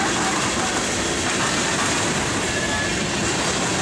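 Freight cars of a passing manifest train, boxcars and tank cars, rolling by at close range: a steady, loud noise of steel wheels running on the rails.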